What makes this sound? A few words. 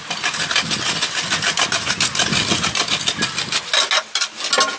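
hoe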